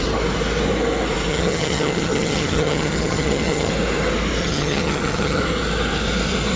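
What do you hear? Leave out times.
Abrasive grit blasting: a hand-held blast nozzle firing compressed air and grit onto a steel truck chassis, stripping paint and rust.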